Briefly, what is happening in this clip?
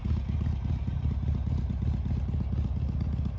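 Harley-Davidson Sportster XLH 883's air-cooled 883 cc V-twin engine idling steadily, a loud low-pitched engine sound with a quick pulsing beat.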